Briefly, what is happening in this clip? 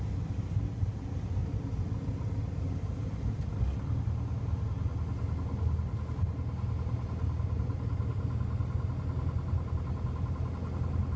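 Single-engine Piper PA-28's engine and propeller running at low power during the landing rollout, heard from inside the cockpit.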